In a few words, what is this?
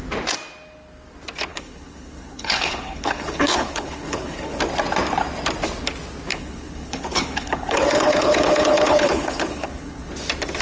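sewing machine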